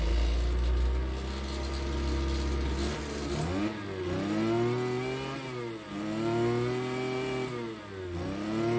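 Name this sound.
string trimmer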